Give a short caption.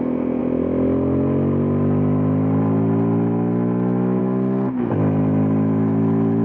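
Bajaj Pulsar F250's single-cylinder engine under way, accelerating through the gears.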